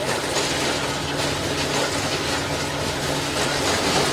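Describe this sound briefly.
Vintage threshing mill running as sheaves are fed into it, a steady machine drone with an engine hum beneath.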